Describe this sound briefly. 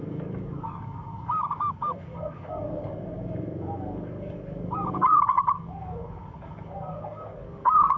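Zebra dove (perkutut) cooing.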